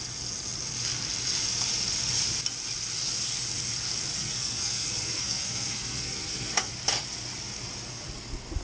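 Spanish mackerel fillets sizzling steadily in hot olive oil in a frying pan, being turned with a fork; two sharp clicks sound near the end.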